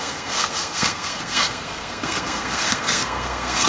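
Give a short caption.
A steel cleaver slicing braised pig stomach on a wooden chopping board: a run of soft knocks as the blade meets the board.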